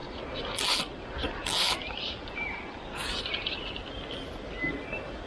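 Two short swishes about a second apart from an angler's arm and fly rod moving through a cast, over faint bird chirps.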